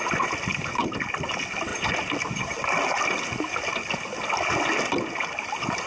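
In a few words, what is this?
canoe paddle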